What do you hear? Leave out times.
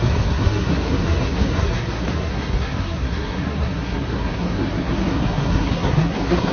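CSX AC4400CW lead locomotive's horn sounding the grade-crossing signal, long, long, short, long.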